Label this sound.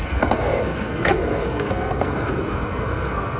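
skateboard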